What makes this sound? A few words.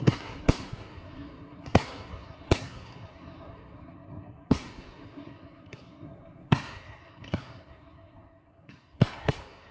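fireworks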